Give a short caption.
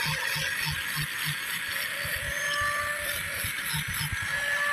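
Angle grinder with a sanding disc grinding a steel knife blade.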